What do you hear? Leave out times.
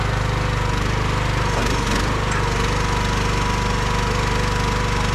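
Firewood processor's engine running steadily while the machine works a log on its infeed deck.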